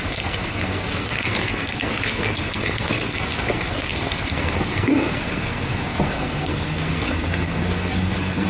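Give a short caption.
Cats eating flaked wet cat food in gravy from small plates: scattered soft, wet clicks and smacks of chewing and licking, with a few sharper clicks.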